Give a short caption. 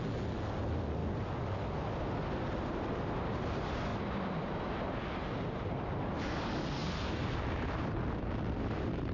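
Loud, steady rush of freefall wind buffeting a helmet-mounted action camera's microphone during a skydive.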